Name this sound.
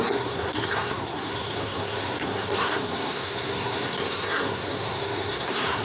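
frying food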